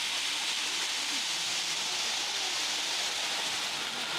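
Several OO-gauge model trains running around a layout: a steady hiss of wheels and motors on the track, with faint voices behind.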